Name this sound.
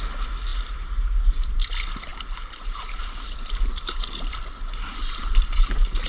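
paddle strokes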